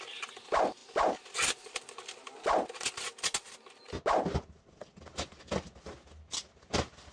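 A cardboard shipping carton being cut open with scissors and its flaps pulled apart: a series of separate sharp snips, tears and crackles.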